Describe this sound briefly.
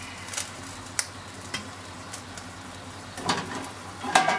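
Droplets on a heating non-stick frying pan crackling and spitting in scattered small pops as they boil off, over a steady low hum.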